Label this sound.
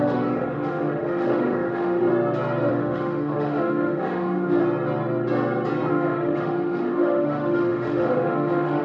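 church bells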